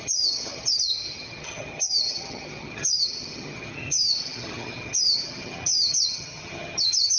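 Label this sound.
white-eye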